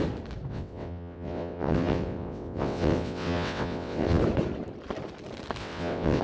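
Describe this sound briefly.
Small 'China Red' consumer firework cake firing shot after shot.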